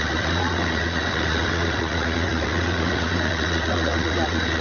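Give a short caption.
Fire truck's engine running its water pump, a loud steady drone with no change throughout, mixed with the voices of a crowd.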